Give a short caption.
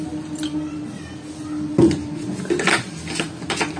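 Fingers working biryani rice against a plate: soft squishing and scattered clicks.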